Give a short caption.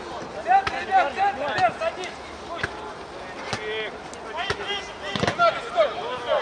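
Footballers shouting to each other during play, with scattered sharp knocks of the ball being kicked.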